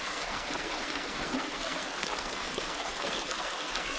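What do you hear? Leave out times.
Stream running steadily: an even, unbroken rush of water.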